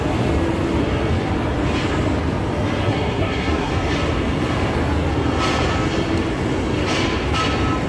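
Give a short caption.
Escalator running: a steady low mechanical rumble from the moving steps and drive, with a faint high whine that comes and goes.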